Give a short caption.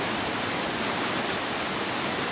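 Whitewater rapids rushing over rocks: a loud, steady rush of water.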